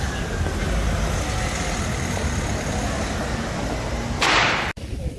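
Street ambience with a steady low traffic rumble. A sudden, short, loud burst comes about four seconds in, and the sound cuts off abruptly just after it.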